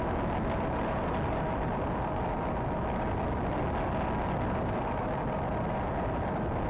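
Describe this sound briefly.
Electric motor and propeller of a Predator Z-51 RC foam plane running at steady throttle, heard through the camera mounted on the plane: a steady whine over a dense rushing noise.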